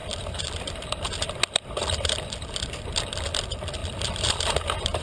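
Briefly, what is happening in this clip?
Felt carbon 29er mountain bike ridden along a dirt trail, heard from on board: a steady rushing rumble, with tyres crunching over the ground and frequent short knocks and rattles from the bike.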